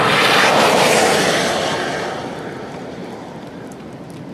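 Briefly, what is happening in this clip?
A vehicle passing on the road.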